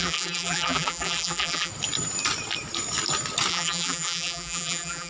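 Irregular clicks and crackles of dry grass and fishing tackle as a small fish is handled and unhooked by hand.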